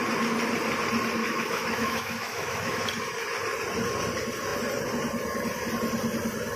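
Production-line machinery in a soap and detergent factory running steadily. It makes a continuous mechanical noise with a few steady hum tones and no clear starts or stops.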